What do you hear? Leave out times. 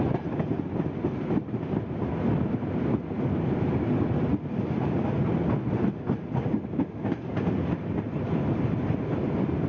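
Sri Lankan Railways rail car T1 515 running along the track, heard from beside its window: a steady noise of wheels on rail with a few faint clicks.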